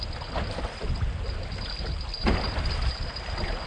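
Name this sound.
wind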